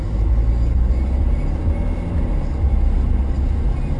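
Steady low rumble of a car driving, its engine and road noise heard from inside the cabin.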